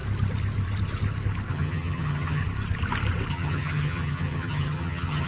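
Boat's outboard motor running steadily at trolling speed, a low hum, with water rushing along the hull.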